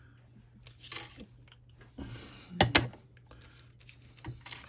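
Craft supplies handled on a desk cutting mat: scattered light clicks, knocks and paper rustles, the loudest a double knock about three seconds in, as a plastic ink pad is set down and a thin die is picked up.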